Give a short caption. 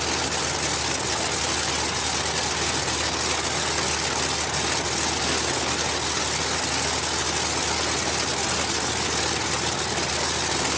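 Rolls-Royce Merlin V-12 aero engine on a de Havilland Mosquito running steadily at idle with its propeller turning.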